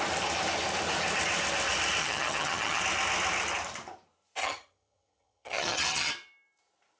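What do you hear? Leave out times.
Electric meat grinder motor running steadily while grinding plastic fidget-toy light bulbs.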